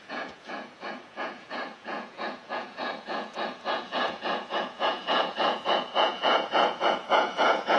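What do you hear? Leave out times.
Gauge 1 (1:32 scale) model steam locomotive running past with an even, rhythmic chuffing exhaust and a hiss.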